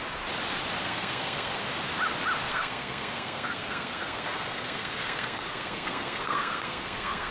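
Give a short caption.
Woodland ambience.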